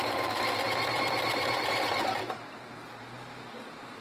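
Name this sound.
sewing machine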